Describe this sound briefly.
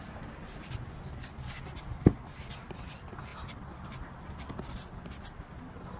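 Kitchen knife peeling and slicing a firm guava, with many short crisp clicks and scrapes as the blade cuts through the skin and flesh.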